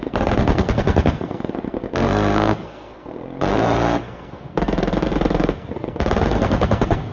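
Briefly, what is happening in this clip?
Automatic weapon fire.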